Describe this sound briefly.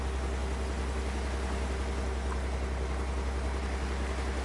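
Wooden fishing boat's inboard diesel engine running steadily under way: a constant low drone with a steady hum above it, and the wash of water past the hull.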